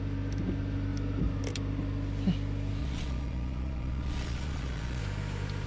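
2013 Dodge Avenger's engine idling steadily, heard from inside the cabin, with a few faint clicks and taps over it.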